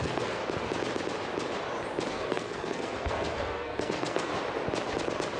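Aerial fireworks going off: a dense, continuous crackle of rapid small pops, with deeper booms about two and a half seconds in and again near the end.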